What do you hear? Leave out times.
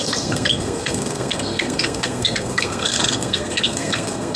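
Java sparrows at a water bath: many short, sharp chip calls and clicks, scattered irregularly, over a steady low background hiss.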